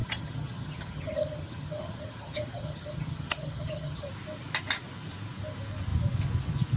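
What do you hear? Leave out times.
Eggs tapped and cracked against the rim of a stainless steel mixing bowl: several sharp, separate clicks.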